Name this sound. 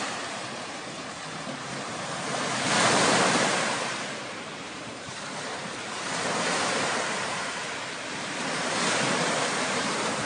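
ocean waves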